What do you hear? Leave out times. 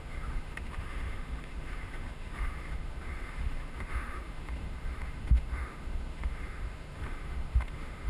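Mountain bike ridden over a rough, stony track: a steady low rumble full of small jolts and knocks from the rocks.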